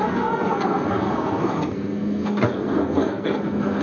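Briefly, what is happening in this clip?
Sany SR150C hydraulic rotary drilling rig running steadily with a low, constant engine hum while its drilling bucket works in the mud.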